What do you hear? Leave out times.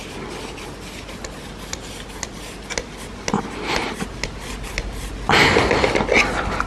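Steel combination pliers clicking, knocking and scraping on a stroller wheel's metal axle bolt and plastic hub as the bolt is worked out. It starts faint.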